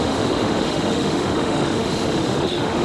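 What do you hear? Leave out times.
Loud, steady rush of wind over the microphone mixed with the drone of a motorbike's engine while riding along a road.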